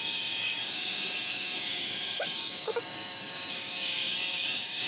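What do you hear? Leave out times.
Corded electric hair clippers buzzing steadily as they cut short hair close to the scalp.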